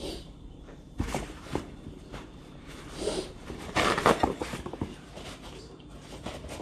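Scattered handling noises: a few soft clicks and knocks and the rustle of a paper towel being pulled out and unfolded, the loudest bout about halfway through.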